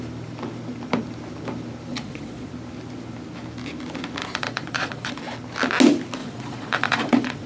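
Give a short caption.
Handling noise from a chin curtain being fitted into a motorcycle helmet's chin bar: scattered clicks and taps with soft rustling.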